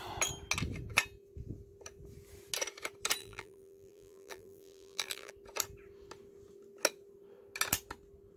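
Irregular sharp metal clicks and clinks of a flat steel wrench against a chainsaw's centrifugal clutch, over a faint steady hum.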